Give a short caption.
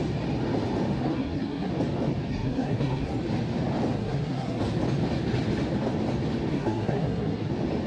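Express train's passenger coaches passing close by at speed, their wheels running loudly and steadily on the rails.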